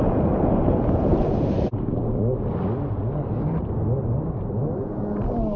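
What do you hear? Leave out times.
Water sloshing and wind rushing over a waterproof action camera riding at the water's surface.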